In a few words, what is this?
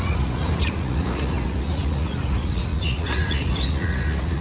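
bird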